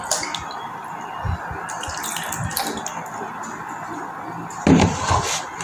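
Water dripping and splashing lightly into a plastic tub, with one sudden louder sound about five seconds in.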